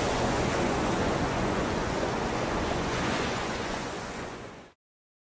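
Steady rushing noise that swells in at the start and cuts off abruptly about five seconds in.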